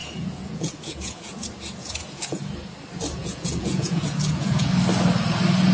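Scissors snipping through folded craft paper in a quick run of short cuts through the first half. From about three and a half seconds in, a low steady hum grows louder and becomes the loudest sound, then drops away at the end.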